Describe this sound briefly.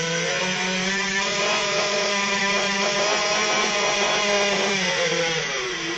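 Small electric motors and linear servos of a Hobby Engine RC excavator whining as the boom lifts a loaded bucket over to the truck.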